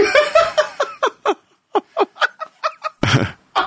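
A person laughing in a quick run of short bursts, about four a second, with a louder burst near the end.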